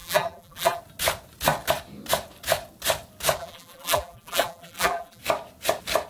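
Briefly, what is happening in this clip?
Kitchen knife slicing napa cabbage into thin strips on a wooden cutting board.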